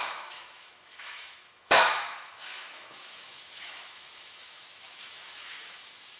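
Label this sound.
paint sprayer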